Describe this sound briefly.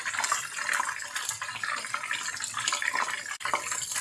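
Chunks of marinated tuna deep-frying in hot oil in a wok: a steady sizzle full of small crackles.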